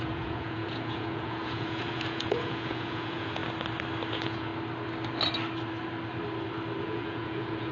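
Several clicks and knocks as the TV's power-supply circuit board is handled on its sheet-metal chassis, the loudest a sharp knock about two seconds in, over a steady background hum.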